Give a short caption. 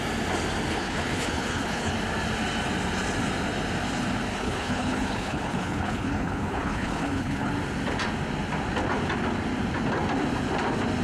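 Heavy tracked excavators' diesel engines running steadily under hydraulic work, with sharp knocks now and then.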